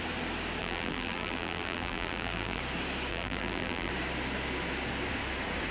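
Loud, steady roar of whitewater: a river rushing through rapids and over the brink of a waterfall.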